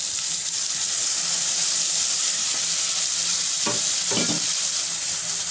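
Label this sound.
frying fish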